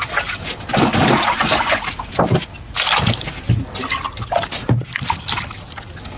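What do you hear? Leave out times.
Water splashing and sloshing in a bowl as hands rub and turn whole tomatoes to wash them, with irregular drips as the wet tomatoes are lifted from one bowl into another.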